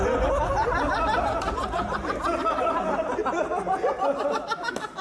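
A group of young men laughing loudly together, many voices at once, the laughter dying down near the end.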